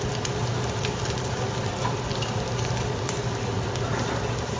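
Chicken wings sizzling in hot oil in a frying pan during their second fry (double-frying for crunch): a steady hiss with scattered sharp ticks.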